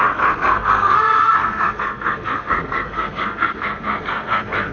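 Steam locomotive exhaust chuffing in a quick, even rhythm of about five beats a second as the engine runs along. A short high tone sounds about a second in.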